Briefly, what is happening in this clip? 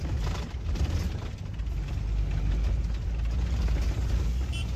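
Bus engine running with a steady low rumble while the bus climbs a rough off-road track.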